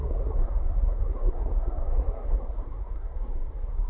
Belvederis, Lithuania, in the rain pipe
recorder placed in the long rainpipe at the wall of abandoned Belvederis mansion